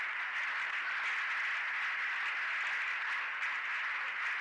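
Audience applauding, a dense, steady clapping that is louder than the speech around it.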